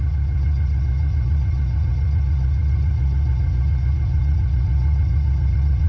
Sound effects > Vehicles
Ford 115 T350 - Engine under exhaust
Subject : Date YMD : 2025 August Location : Albi 81000 Tarn Occitanie France. Sennheiser MKE600 with stock windcover P48, no filter. Weather : Processing : Trimmed and normalised in Audacity. Date YMD : 2025 August 08 Around 19h30 Location : Albi 81000 Tarn Occitanie France. Weather : Sunny, hot and a bit windy Processing : Trimmed and normalised in Audacity. Notes : Thanks to OMAT for helping me to record and their time.
115, FR-AV2, A2WS, France, Mono, August, Tascam, Van, Ford, Vehicle, Ford-Transit, 2003-model, T350, Old, 2003, SM57, Single-mic-mono, 2025